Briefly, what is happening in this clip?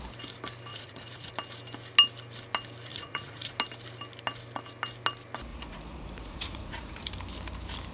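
A wooden spoon clinking, tapping and scraping against a glass mixing bowl as shredded vegetables are tossed in a thick chili sauce.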